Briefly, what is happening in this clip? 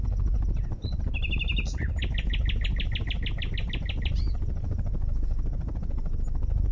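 Small birds chirping and calling.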